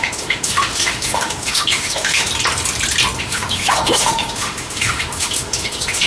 a lazy trickle dribbling from a water hose into a drain, making a nice metallic sounds in the reservoir.
Poznan, Poland, 19 June 2014, 14:34